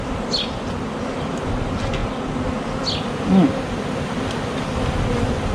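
Honeybees from a freshly installed package buzzing steadily in a crowd around the open hive. Short high falling chirps come about every two and a half seconds.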